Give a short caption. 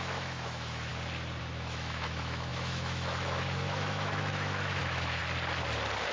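Lifted Toyota 4Runner driving up a snowy dirt trail toward the microphone.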